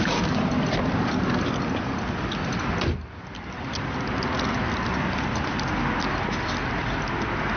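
Car door being opened and slammed shut as the driver gets out: a click about a second in, then the slam about three seconds in. Steady outdoor background noise follows.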